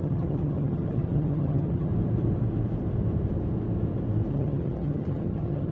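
Motorhome driving at road speed, heard from inside the cab: a steady low rumble of engine and tyre noise.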